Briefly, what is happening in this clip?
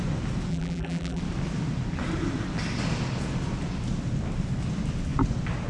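Footsteps of several people walking on a tiled hallway floor over a steady low rumble.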